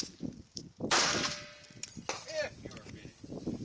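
Handgun shots: a few sharp cracks, the loudest about a second in, followed by a metallic ringing.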